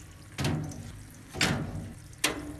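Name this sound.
scrub brush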